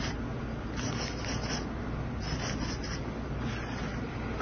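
Soldering iron tip scraped in a brass wool tip cleaner: three short, faint scratchy bouts, then a light click near the end.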